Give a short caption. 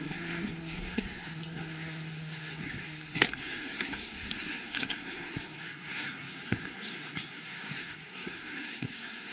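Footsteps on a dirt trail.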